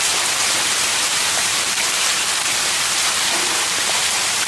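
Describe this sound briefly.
Heavy rain falling steadily on leaves and foliage, a dense even hiss.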